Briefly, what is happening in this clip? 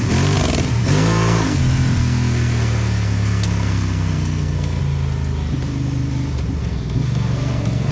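Parallel-twin adventure motorcycle engine under way off-road, its revs rising and falling and stepping between gears, with wind noise over the microphone.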